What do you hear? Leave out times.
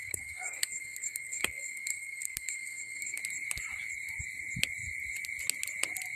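A steady high-pitched chorus of night insects, with scattered short clicks and scrapes of a knife shaving and splitting bamboo strips.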